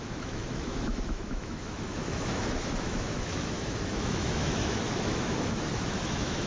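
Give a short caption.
Sea surf breaking and washing over shore rocks, with wind buffeting the microphone as a low rumble.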